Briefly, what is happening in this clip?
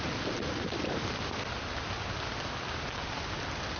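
Steady rain falling on leaves and grass: an even hiss with scattered drop ticks.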